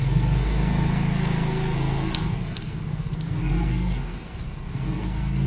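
A motor vehicle engine running with a low, steady drone that swells and eases, with a few light clicks over it.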